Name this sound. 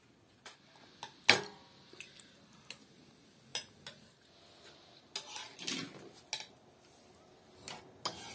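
spoon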